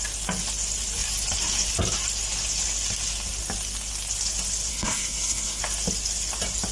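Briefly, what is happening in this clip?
Prawns and chopped garlic sizzling steadily in oil in a frying pan, with irregular taps and scrapes of a wooden spatula turning them.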